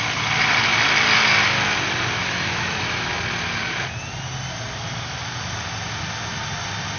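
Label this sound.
electric drill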